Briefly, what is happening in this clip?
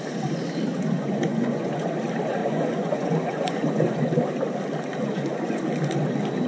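Underwater ambience picked up by a GoPro in its waterproof housing: a steady, muffled rush of water with a few faint clicks.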